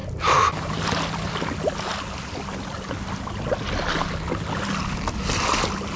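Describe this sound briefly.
Seawater washing and splashing against the hull of a fishing kayak moving through small waves.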